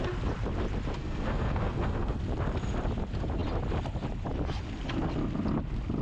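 Wind buffeting the microphone of an onboard camera on a Farr 280 sportsboat, with sea water rushing along the hull; a loud, steady noise heaviest in the low end.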